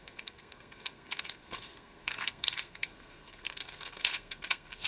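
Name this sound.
plastic puzzle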